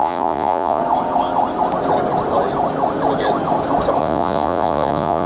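Police patrol car siren on a fast yelp: a rising-and-falling tone that repeats several times a second without a break.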